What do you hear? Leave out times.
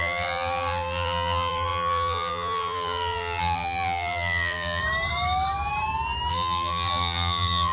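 Several sirens of a police escort convoy wailing at once, their tones overlapping as they sweep up and down.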